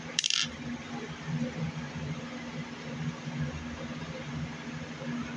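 A steady low hum with a single short, sharp click about half a second in.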